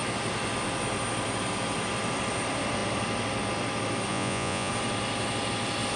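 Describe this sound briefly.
Steady whine and rush of a parked Boeing 737 jet airliner's turbine, several unchanging high tones over a constant roar.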